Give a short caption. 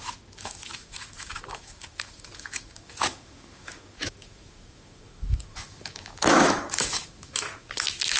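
Pink foam clay being torn and peeled out of a thin clear plastic mold.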